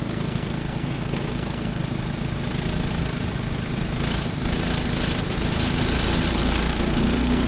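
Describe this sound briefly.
Racing kart's Briggs & Stratton single-cylinder four-stroke engine running at low to middle revs among other karts' engines.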